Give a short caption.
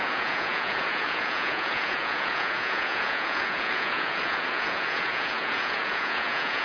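A large audience applauding: steady, sustained clapping from many hands, keeping an even level throughout.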